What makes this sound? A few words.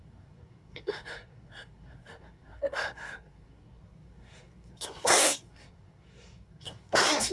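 sneeze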